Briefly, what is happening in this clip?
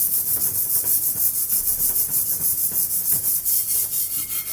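Fast back-and-forth scrubbing on the outside of a blackened metal cooking pot, worked by hand with a paste of vinegar, toothpaste, flour and baking soda to scour off the burnt-on black.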